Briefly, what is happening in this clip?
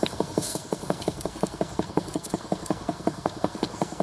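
Stuart 10H model steam engine, a single-cylinder double-acting horizontal engine, running with a quick, even beat of exhaust chuffs as it uses up the last of its steam after the fire has gone out.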